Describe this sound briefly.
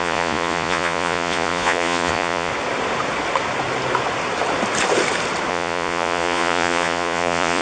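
Shallow river running over rocks, a steady rush of water, with a handful of short sharp splashes from a hooked fish thrashing at the surface.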